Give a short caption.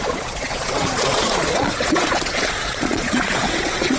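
Small waves lapping at a stony lake shore: an uneven run of little splashes and washes of water.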